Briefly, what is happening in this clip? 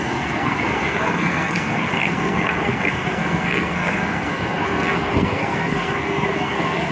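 Steady city-street background of idling engine rumble and traffic.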